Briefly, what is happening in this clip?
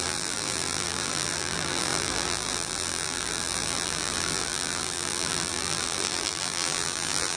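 Oxy-fuel track torch cutting 1-inch A36 steel plate: the steady hiss of the cutting flame over a low steady hum.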